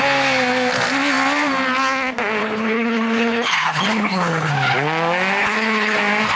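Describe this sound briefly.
Rally cars at racing speed, engines revving hard and dropping through gear changes as they pass one after another. The sound changes abruptly several times as one car gives way to the next.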